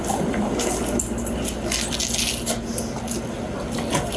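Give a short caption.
Light metallic jingling and clinking in quick, irregular bursts, from police metal gear such as handcuffs and keys moving as people walk.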